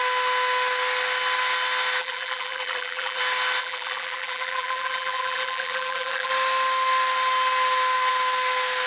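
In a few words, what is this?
router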